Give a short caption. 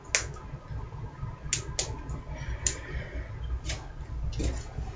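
Scattered small clicks and taps, about ten of them, as hair is twisted and a foam hair roller is handled and fastened, over a low steady hum.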